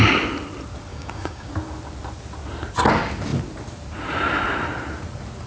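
Dayton Audio Ultimax 18-inch subwoofer driver being lowered by hand into its cabinet cutout onto the weather stripping, with a brief rustle at the start and a single sharp knock about two and a half seconds in as the driver's frame meets the cabinet.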